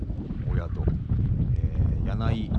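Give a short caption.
Wind buffeting the camera microphone: a loud, continuous low rumble, with a few brief snatches of a voice over it.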